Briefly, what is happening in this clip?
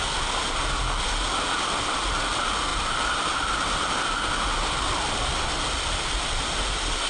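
Wind rushing over the microphone together with the hiss of skis sliding and carving on packed snow during a downhill run.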